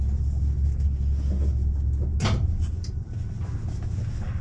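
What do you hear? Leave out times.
Steady low hum of cockpit noise picked up through the aircraft intercom.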